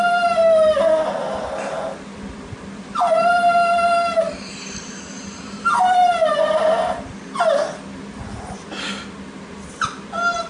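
Small dog howling and whining in long, drawn-out cries, three of about a second each, then a shorter one and a couple of brief yelps near the end: the dog is complaining about a lost ball that it can't reach.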